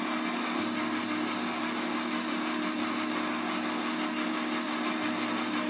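KitchenAid stand mixer running steadily, its motor giving a constant hum and whine as the dough hook turns the first dry mix of pizza dough in the steel bowl.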